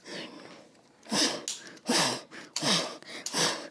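A child's breathy huffing, made with the mouth: about five short, noisy puffs of breath in a row, each about two-thirds of a second apart.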